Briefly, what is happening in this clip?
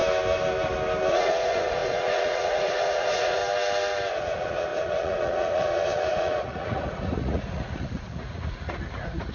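Steam whistle of Black Hills Central Railroad locomotive No. 110, heard from a coach behind it. It sounds a chord of several notes in the grade-crossing signal: long, long, short, long, the last blast held longest.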